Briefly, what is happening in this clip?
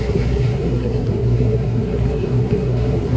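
A steady engine drone: a constant low hum with a steady, slightly wavering mid tone above it, over a faint wash of wind and water.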